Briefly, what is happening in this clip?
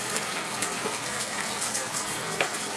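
A thin fish curry boiling in a pan with a steady bubbling hiss.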